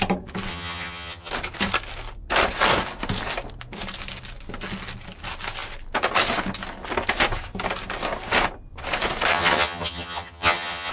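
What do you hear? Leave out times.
Packaging crinkling and rustling in irregular bursts as it is gathered up and handled.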